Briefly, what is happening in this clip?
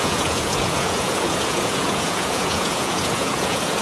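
Steady rain: an even hiss of many small drops, unchanging in level.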